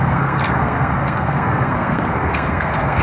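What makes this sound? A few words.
drill rifle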